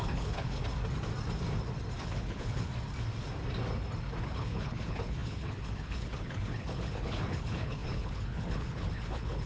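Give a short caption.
Miniature ride-on passenger train rolling along its track, heard from aboard: a steady rumble with dense clattering and rattling of wheels and cars.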